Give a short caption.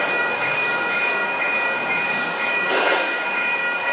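Amtrak Pacific Surfliner passenger train rolling slowly through a station, a steady rumble of wheels on rail, with several steady high ringing tones held throughout.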